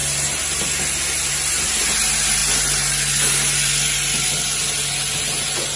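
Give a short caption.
Automatic three-nozzle perfume filling and capping machine running.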